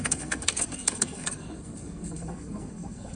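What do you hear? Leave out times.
A boat's motor running steadily at low speed.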